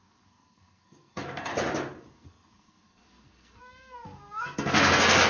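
A domestic cat meows once, a short wavering call about three and a half seconds in, between two loud rough noise bursts about a second in and about four and a half seconds in, the second the loudest. A faint steady tone runs underneath.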